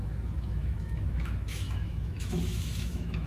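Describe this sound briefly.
A baby monkey scrambling over a glass tabletop and wooden sofa armrests: a few short knocks and scuffs.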